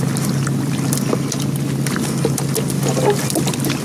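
Scattered light knocks and taps in a boat as fish are taken out of a cast net, over a steady low hum.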